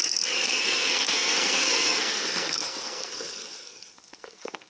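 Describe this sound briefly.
Electric hand mixer running steadily, its wire beaters churning seasoned ground beef into bakso meatball paste, with a steady motor whine and a few sharp clicks.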